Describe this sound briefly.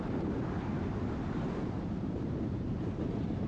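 Steady low road and wind noise from a moving car, with wind rumbling on the microphone.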